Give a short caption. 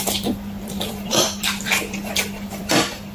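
Close-miked eating sounds: spicy fire noodles slurped and chewed, and sauced fried chicken bitten and chewed, making an irregular run of sharp wet clicks and smacks. A steady low hum runs underneath.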